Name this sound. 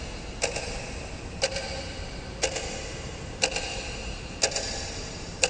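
clock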